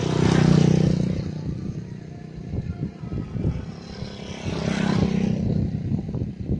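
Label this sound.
motorcycle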